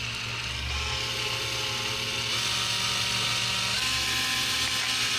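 Cordless drill with a gold twist bit boring into the hard steel of a pickup's front bumper. The motor's whine rises in pitch in steps and grows steadily louder as the trigger is squeezed harder.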